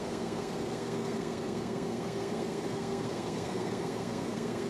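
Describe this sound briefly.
Cessna T303 Crusader's twin piston engines and propellers droning steadily, heard from inside the cabin.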